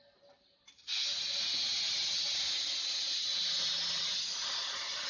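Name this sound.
plasma cutter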